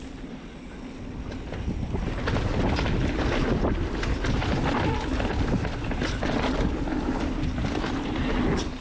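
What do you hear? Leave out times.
Specialized Kenevo SL electric mountain bike riding fast down a dirt trail: tyres on dirt, with the bike rattling and knocking over bumps under a steady rush of wind on the microphone.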